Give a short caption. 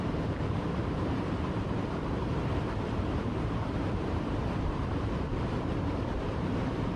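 Steady rush of white water pouring over boulders in a rainforest creek's cascades below a waterfall, loud and unbroken.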